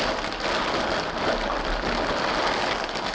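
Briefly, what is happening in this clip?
Plastic shopping bag and plastic-wrapped bedding packs crinkling and rustling close up as they are handled, a dense crackle that stops briefly at a few cuts.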